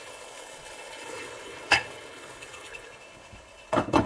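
Pot of onion-tomato masala sizzling faintly and steadily, with a single knock about one and a half seconds in. Near the end a louder run of knocks and sizzling as the raw lamb liver pieces go into the pot.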